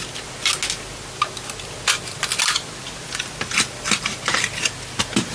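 Small screwdriver prying open the plastic case of a PLC: irregular sharp clicks and snaps as the clips release and the tool scrapes the housing, with brief scrapes between them.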